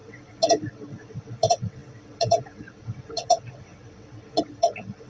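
Computer mouse button clicking five times, about once a second, each click a press and release heard as two quick ticks. The room is otherwise near silent.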